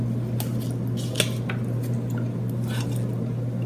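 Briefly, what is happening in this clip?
Light clicks, taps and rustles of a Verbatim CD-R being handled.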